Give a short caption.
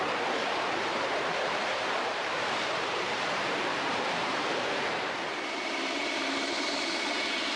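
Concorde's four Olympus 593 turbojets running with a loud, steady roar through touchdown and rollout on landing.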